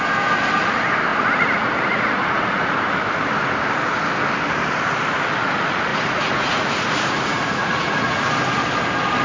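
Emergency vehicle sirens sounding over traffic noise, with a fast rising-and-falling yelp about a second in. The sound stops abruptly near the end.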